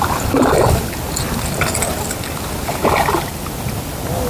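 A hooked bass splashing at the water's surface beside the bank as it is landed, in two short bursts: about half a second in and about three seconds in.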